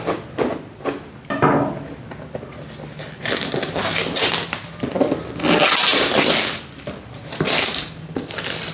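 Clear plastic shrink wrap on a cardboard box being cut, torn and pulled off by hand, crinkling in irregular bursts, loudest about five and a half seconds in and again about two seconds later.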